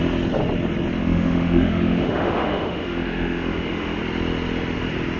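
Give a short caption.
Motorcycle taxi engine pulling away and accelerating.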